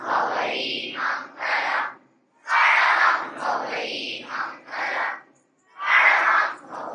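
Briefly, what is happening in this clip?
A large crowd of schoolchildren chanting a prayer in unison.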